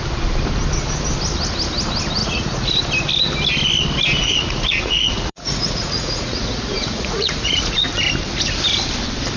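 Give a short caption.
Small birds chirping in quick runs of high, falling notes.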